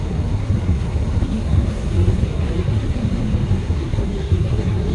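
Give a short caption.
Combine harvester running steadily while harvesting corn, heard from inside the cab: an even low drone of the engine and threshing machinery.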